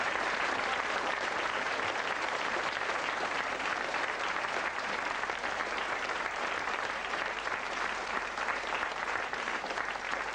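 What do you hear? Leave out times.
Audience and costumed cast applauding.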